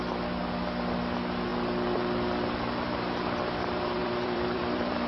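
A steady low hum made of several constant tones, with an even hiss underneath and no distinct events.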